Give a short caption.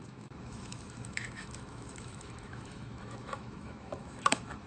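A utensil clicking and scraping against a mixing bowl while stirring a thick cream mixture.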